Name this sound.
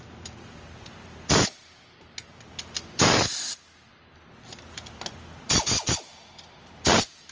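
pneumatic wrench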